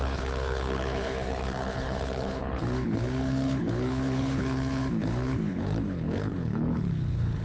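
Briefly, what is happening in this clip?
Can-Am Renegade 1000R ATV's V-twin engine held at high revs.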